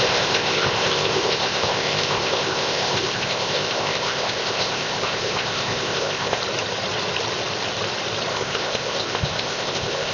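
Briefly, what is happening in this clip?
Water of a partly iced-over brook babbling steadily over rocks.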